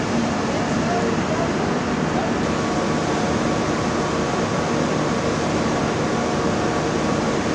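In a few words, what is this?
ventilation fan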